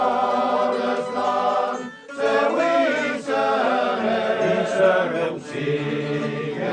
France, Ille, Goigs dels Ous - Goigs dels Ous
Goigs dels Ous (Joy of Eggs) are traditional Easter songs, ancient Catalan hymns sung by male choirs, singing at people's places at night the two weeks before Easter.